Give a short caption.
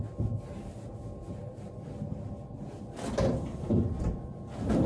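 A handful of separate knocks and clunks of a bathroom vanity cabinet door and toiletries being handled.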